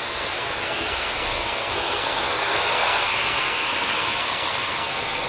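Boeing 737-800 climbing away after takeoff, its two CFM56-7B jet engines making a steady, even rush of noise.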